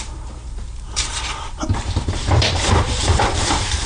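Handling noise at a workbench: soft rustling, then a quick cluster of light knocks and taps between about two and a half and three and a half seconds in as things are picked up and moved, over a low hum.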